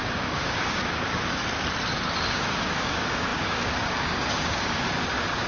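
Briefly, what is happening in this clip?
Steady low rumble of road traffic and idling vehicles, with a few faint clicks.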